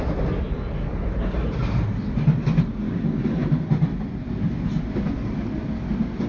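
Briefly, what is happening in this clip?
JR West 223 series 2500 subseries electric train with Hitachi IGBT inverter drive, heard from inside the car while running.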